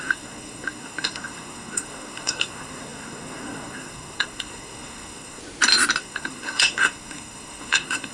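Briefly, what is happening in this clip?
Scattered light metal clicks and knocks of a Record No. 5 bench vise being reassembled by hand, its moving jaw's slide bar pushed into the cast body and the screw brought into place.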